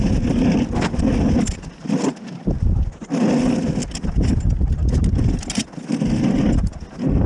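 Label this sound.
breathing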